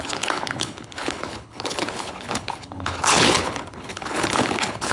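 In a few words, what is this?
paper packaging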